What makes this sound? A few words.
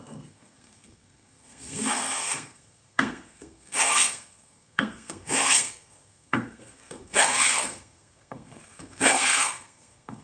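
hand plane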